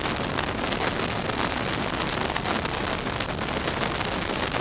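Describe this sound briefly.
Steady rush of wind on the microphone with road and engine noise from a SYM scooter cruising at motorway speed.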